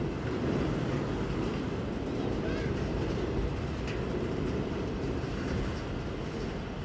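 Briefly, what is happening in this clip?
CSX freight train rolling past: a steady low rumble of cars on the rails.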